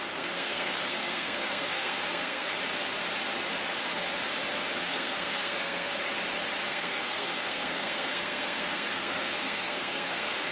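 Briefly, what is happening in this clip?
High-speed CNC milling of tough-pitch copper with a small DLC-coated carbide ball end mill.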